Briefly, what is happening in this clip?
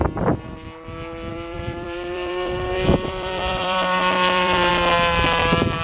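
A DLE-20 20 cc single-cylinder two-stroke gasoline engine drives an RC P-51B Mustang model in flight with a steady buzzing drone. The pitch slides slowly down while the sound grows louder as the plane comes across.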